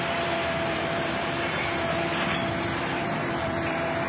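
Shore excavator with a hydraulic orange-peel grab running steadily: a constant engine and hydraulic hum over broad machinery noise as the grab closes on gravel cargo and lifts.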